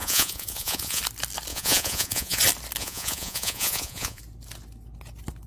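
A plastic trading-card pack wrapper being torn open and crinkled by hand: a dense run of crackling for about four seconds, then only light handling noise.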